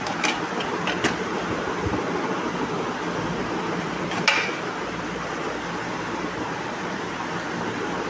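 Steady hiss of room noise, like a fan or air conditioner running, with a few light clicks: two close together about half a second in and a sharper one about four seconds in.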